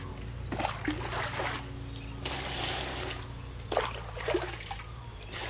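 Water splashing and trickling as a plastic bowl is dipped into and lifted from a concrete water tank, with a few light knocks of the bowl.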